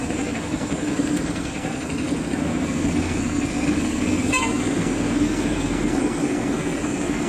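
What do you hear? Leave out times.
Sev frying in a large iron kadhai of hot oil on a gas stove: a steady sizzle and burner roar.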